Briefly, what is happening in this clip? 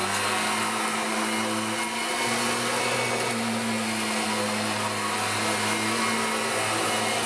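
Kirby Ultimate G-Series Diamond Edition upright vacuum cleaner switched on: a click.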